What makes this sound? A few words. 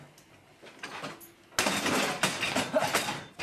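folding table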